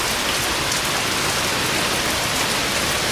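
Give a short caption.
Heavy rain from a severe thunderstorm falling steadily.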